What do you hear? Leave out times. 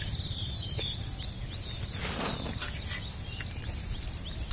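Outdoor field ambience: a steady low rumble and a steady high hiss, with faint bird chirps and a few soft knocks from handling or footsteps.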